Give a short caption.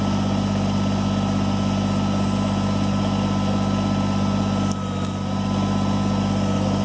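Kubota BX23S sub-compact tractor's three-cylinder diesel engine running steadily, dipping briefly several times under load as the backhoe hydraulics are worked.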